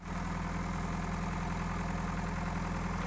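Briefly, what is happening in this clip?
JCB 3DX backhoe loader's Kirloskar diesel engine running steadily while the backhoe digs, its note shifting up and down a few times as the hydraulics take load.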